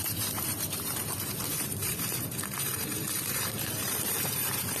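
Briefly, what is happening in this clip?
Black plastic bubble wrap crinkling and tearing as it is cut open and pulled apart by hand, in irregular crackles.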